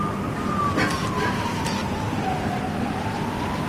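Distant siren wailing, its single tone slowly rising and falling, over a steady rush of wind from the blizzard.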